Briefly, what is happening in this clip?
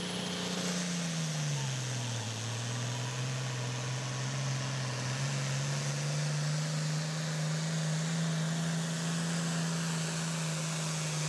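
Turbocharged diesel engine of an International 706 pulling tractor running flat out under load on the sled, with a high turbo whistle above the engine note.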